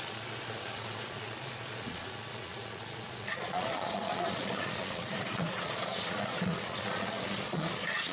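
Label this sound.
water tap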